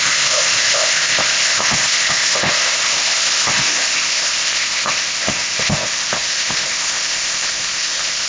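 Chicken pieces frying in a pan, a steady sizzle, with a few scattered light knocks and clicks.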